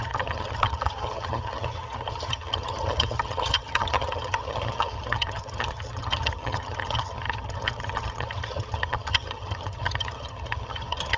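Mountain bike ridden over rocky dirt singletrack, its frame and drivetrain clattering: a steady low rumble with frequent sharp clicks and rattles from the bumps.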